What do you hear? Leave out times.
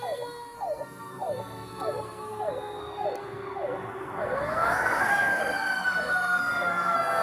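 Fire truck sirens wailing together.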